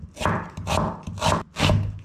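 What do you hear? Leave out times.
Chef's knife slicing an onion into long strands on a wooden chopping board.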